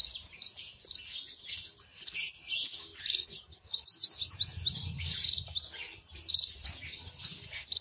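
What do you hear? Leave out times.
Munias (small estrildid finches) chirping and twittering in an aviary. Many high, thin calls overlap throughout.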